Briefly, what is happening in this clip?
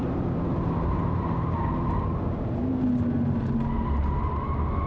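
Mazda 3 MPS's turbocharged 2.3-litre four-cylinder engine heard from inside the cabin, driven hard on track. Its pitch climbs under acceleration and drops back at each gear change or lift, again and again.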